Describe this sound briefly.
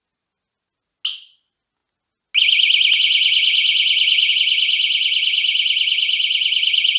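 Push-button bicycle alarm set to its third, high-alert mode.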